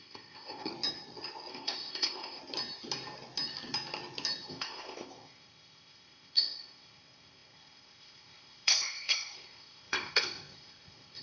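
Metal teaspoon stirring tea in a ceramic cup, clinking quickly and repeatedly against the sides with a bright ring for about five and a half seconds. Later come a few separate, sharper clinks of the spoon against the cup and saucer as it is laid down.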